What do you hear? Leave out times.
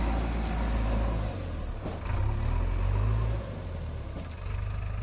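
JCB 3DX Eco Expert backhoe loader's diesel engine running steadily.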